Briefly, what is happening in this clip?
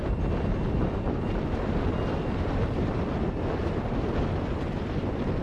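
Loud, steady wind rushing and buffeting over the microphone, strongest at the low end.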